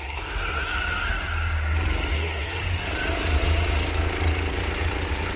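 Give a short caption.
Rental go-kart's 9 HP single-cylinder engine heard from onboard, revving up and down as the kart laps the track, its pitch rising on the straights and dropping into corners. A heavy low rumble runs under it.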